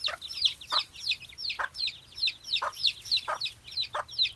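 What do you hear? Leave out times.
A brood of chicks peeping without a break, many high, falling peeps overlapping.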